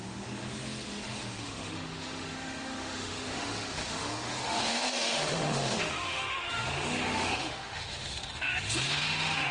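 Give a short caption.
Formula Offroad buggy engine revved hard, rising and falling again and again as the buggy fights for grip on a steep loose-dirt hillclimb, with its tyres spinning and skidding in the dirt.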